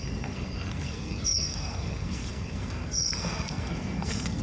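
A bird calling: a short, high, falling note repeated at an even pace, about every second and a half, over a low steady hum.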